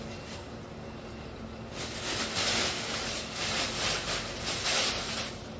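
Thin plastic bag rustling and crinkling in irregular bursts as it is handled, busiest from about one and a half seconds in until near the end, over a faint steady hum.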